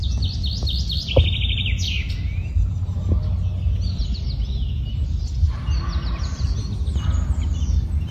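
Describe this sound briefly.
Hand saw cutting through a dry, weathered log in rapid back-and-forth strokes, growing louder as it bites deeper.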